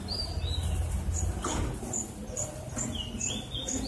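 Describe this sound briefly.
Small birds chirping faintly at a nest.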